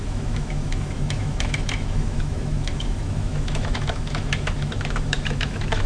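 Computer keyboard typing: scattered key clicks at first, then a quicker run of keystrokes over the last couple of seconds as a word is typed. A steady low hum runs underneath.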